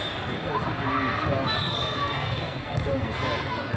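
Echoing din of an indoor volleyball hall: many voices of players and spectators calling out over one another, with volleyballs being struck and bouncing on the courts.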